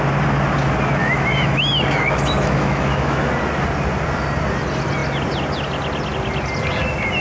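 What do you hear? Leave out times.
Single-engine Cessna light plane flying low overhead.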